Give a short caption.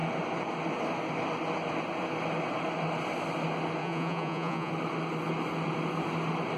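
Steady drone of running factory machinery, with a low hum held at one pitch under a constant mechanical noise.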